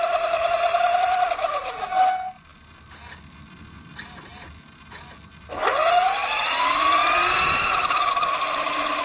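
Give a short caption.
RC truck's brushless electric motor and geared drivetrain whining under throttle.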